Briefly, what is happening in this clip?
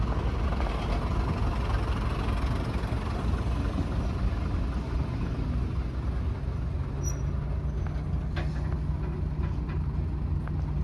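Class 122 diesel railcar's underfloor diesel engines idling while it stands at the platform: a steady low hum.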